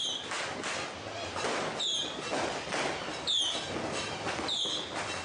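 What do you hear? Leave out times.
Fireworks and firecrackers going off close by.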